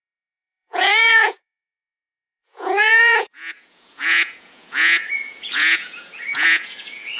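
A cat meows three times, about two seconds apart, each meow rising and then falling in pitch. From about four seconds in, a duck quacks six times at a steady pace.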